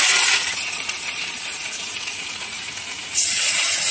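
Sliced bitter gourd and potato frying in hot oil in a wok, sizzling steadily. The sizzle grows louder near the end as more coconut-poppy seed paste is poured into the hot pan.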